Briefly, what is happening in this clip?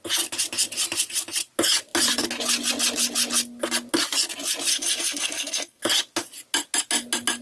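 Metal spoon scraping and stirring thick mung bean batter against the sides and bottom of a stainless steel saucepan: a rapid, continuous run of rasping strokes.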